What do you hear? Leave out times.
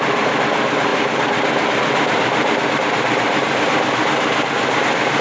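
Freight train running along the line, a steady rumble of wheels on rail that grows slightly louder.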